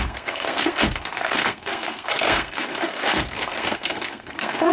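Clear plastic bag crinkling in quick, irregular crackles as it is pulled open and handled.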